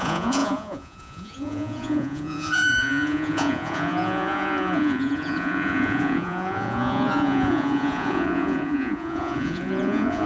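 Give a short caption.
A yard of young cattle mooing, many calls overlapping almost without a break, each call rising and falling in pitch.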